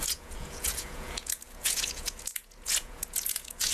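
Clear jelly slime squeezed and folded in the hands, its trapped air pockets popping in rapid, irregular crackling clicks.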